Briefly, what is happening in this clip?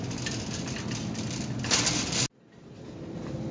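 Supermarket background noise: a steady low hum and hiss.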